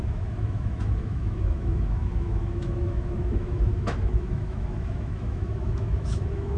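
Electric passenger train heard from inside the carriage while moving slowly: a steady low rumble of wheels on rails with a faint whine that rises slightly near the end. A few sharp clicks cut through, the loudest about three and a half seconds in.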